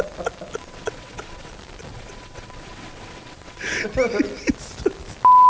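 A man laughs softly and breathily into a handheld microphone, with faint clicks of the mic being handled. Near the end a steady, loud single-pitch censor beep cuts in.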